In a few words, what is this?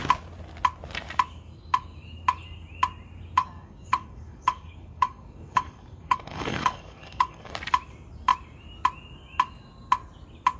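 metronome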